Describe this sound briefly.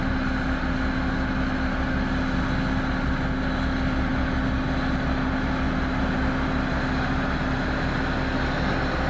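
Heavy diesel engines of road-building machines, a motor grader and a Sakai road roller, running steadily at close range with a deep rumble.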